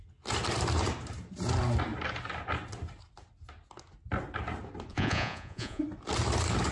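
Tarot cards being shuffled and handled: stretches of rustling and flicking with a few light knocks.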